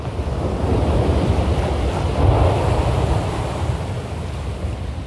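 Rough sea: surf rolling in and breaking, with wind. The rush swells about half a second in, is loudest around two and a half seconds in, then slowly ebbs.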